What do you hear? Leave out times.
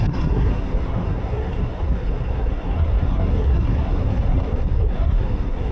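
Jeep driving uphill on a gravel road: a steady low rumble of the engine and tyres on gravel.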